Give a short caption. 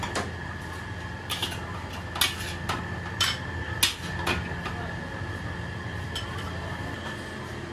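A steel spatula clanking and scraping against a steel wok as fried rice is stir-fried, with irregular sharp metal strikes coming in runs. A steady low hum runs underneath.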